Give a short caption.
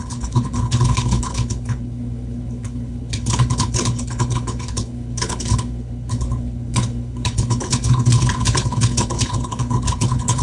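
Typing on a computer keyboard.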